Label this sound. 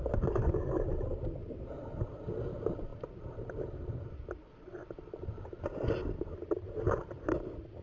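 scuba bubbles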